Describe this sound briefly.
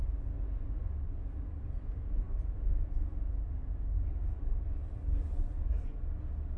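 Steady low rumble of the ferry's engines and hull underway, heard inside a cabin.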